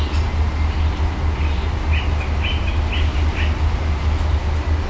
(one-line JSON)
{"title": "Green Lane, La Canada, CA - Midmorning Suburban Sounds", "date": "2018-06-20 10:30:00", "description": "Midmorning Birdsong, including a Spotted Towhee, and construction sounds in a suburban development on a south slope of the San Gabriel Mountains in California.\nSchoeps MK2 omni capsules splayed out 90 degrees into Nagra Seven.", "latitude": "34.22", "longitude": "-118.20", "altitude": "485", "timezone": "America/Los_Angeles"}